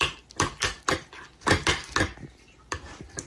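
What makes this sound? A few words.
spoon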